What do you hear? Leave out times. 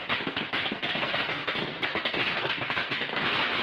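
A long string of firecrackers going off on the ground, a rapid, unbroken crackle of bangs.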